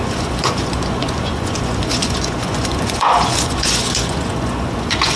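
A knife blade cutting the tips off the plastic tubes of a two-part 5-minute epoxy syringe. There is one sharp snap about two and a half seconds in and a lighter click before it, followed by a few small clicks of plastic being handled.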